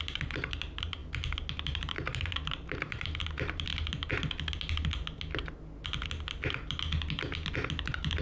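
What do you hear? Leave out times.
Steady typing on a Mode80 tenkeyless custom mechanical keyboard fitted with lubed and filmed Alpaca V2 linear switches and GMK keycaps: fast, continuous key presses with a few short pauses. This is a typing sound test of a freshly built board, and the builder feels its stabilizers need a little more lube.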